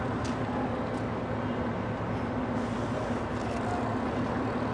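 Large coach bus's engine running with a steady low hum, over general street traffic noise.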